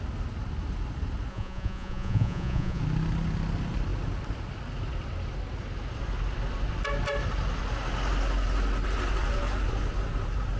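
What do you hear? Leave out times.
Road traffic: a steady rumble of passing vehicle engines.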